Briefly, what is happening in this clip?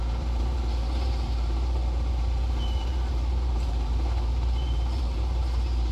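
Diesel engine of a BOMAG single-drum road roller running steadily as it rolls over a dirt road, with a strong, constant low drone.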